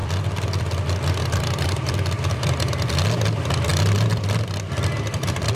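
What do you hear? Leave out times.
Mini rod pulling tractor's engine running at idle.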